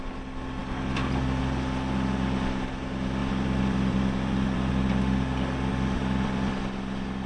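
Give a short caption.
Kubota B2650 compact tractor's three-cylinder diesel engine running steadily while the backhoe is worked.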